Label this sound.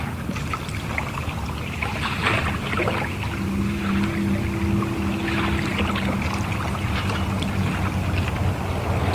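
ocean water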